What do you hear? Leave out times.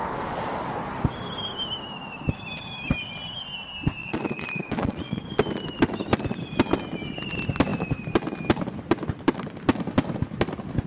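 Aerial fireworks shells bursting in rapid succession: a dense run of sharp bangs.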